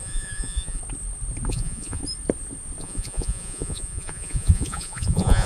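Water splashing and light knocks around a small fishing boat, growing louder in the last second or so. A few faint bird chirps are heard near the start.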